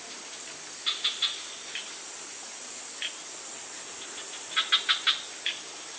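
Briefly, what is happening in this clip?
An animal calling in quick runs of short, sharp chirps, five or six at a time: three runs, with a few single chirps between them. Under them runs a steady high hiss.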